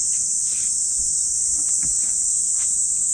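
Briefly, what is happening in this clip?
Steady high-pitched insect chorus droning without a break, with a few faint scattered clicks beneath it.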